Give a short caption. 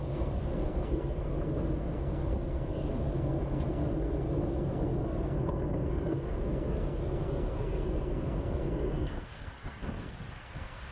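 Wind rushing over the microphone of a bicycle-mounted camera at race speed.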